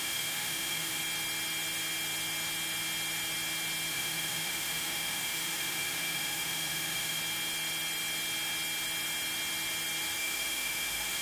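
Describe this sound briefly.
RC model helicopter running in flight, its motor and rotor drive giving a loud, steady high-pitched whine with a constant pitch, heard from inside the fuselage.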